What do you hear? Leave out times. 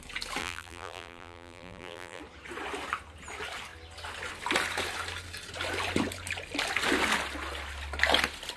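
Shallow water splashing and sloshing in irregular bursts as a person wades in a fish tank and sweeps a hand net through it.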